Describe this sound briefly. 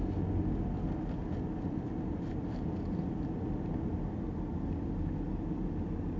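Steady low rumble of a car's engine and tyres heard from inside the cabin while driving slowly, with scattered small clicks and rattles.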